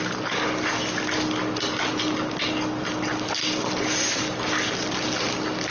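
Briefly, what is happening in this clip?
Close-miked eating sounds of someone gnawing and tearing meat off a braised pig's trotter (jokbal) bone, with irregular wet smacks, lip-smacking and chewing clicks.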